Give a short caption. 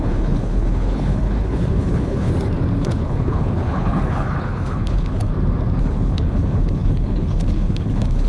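Steady road and engine noise heard inside a moving car: a low, even rumble of tyres and engine.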